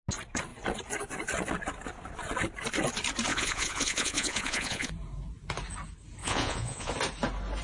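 A rapid, dense run of clicking for about five seconds. It cuts off, and then two cats wrestle on a wooden floor, with scuffling and a few sharp thumps.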